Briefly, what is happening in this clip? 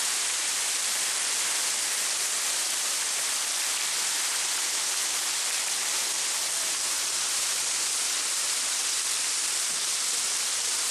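Heavy rain in a strong wind, pouring down steadily as a dense, even hiss.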